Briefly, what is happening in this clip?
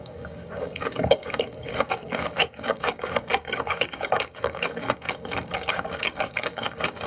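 Close-miked chewing of raw great yellowtail sashimi.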